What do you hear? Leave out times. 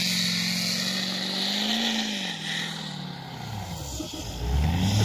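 Duramax 2500 HD pickup's 6.6-litre turbo-diesel V8 revving under load as the truck climbs a snowy, muddy hill. The revs rise and fall.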